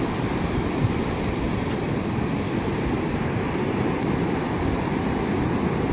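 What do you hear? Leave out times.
Ocean surf breaking and washing up a sandy beach.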